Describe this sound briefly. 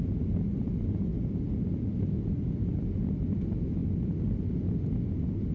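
Jet airliner in flight, heard from inside the passenger cabin: a steady, low noise of engines and rushing air.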